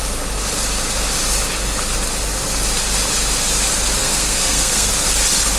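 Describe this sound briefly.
Steady buzzing of insects over a constant low hum.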